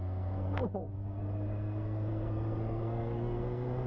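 Sport motorcycle engine pulling steadily under way, its pitch rising slowly as the bike gathers speed.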